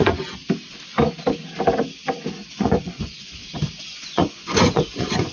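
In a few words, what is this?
woodworking hand tool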